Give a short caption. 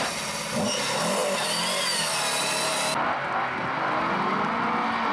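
Bilcross race cars driven hard through a corner, one after another. The engines rev up and drop off again and again as the throttle is worked.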